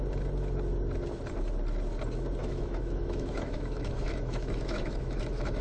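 Engine of a four-wheel-drive vehicle running at low speed, heard from inside the cabin as it crawls up a rutted dirt track, with frequent knocks and rattles that grow busier in the second half.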